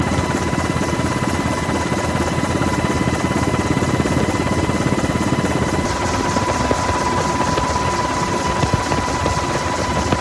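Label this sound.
helicopter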